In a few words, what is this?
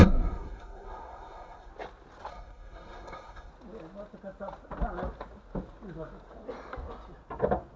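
thump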